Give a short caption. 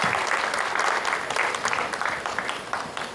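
Audience applauding at the close of a speech. Many hands clap densely.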